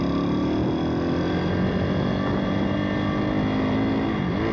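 Pit bike's YX 160cc single-cylinder four-stroke engine running high in the revs under way, the pitch holding steady, then dipping briefly near the end before picking up again. It has to be held high in the revs because it cuts out when they drop, which the rider thinks might be the valves.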